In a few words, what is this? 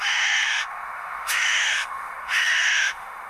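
crow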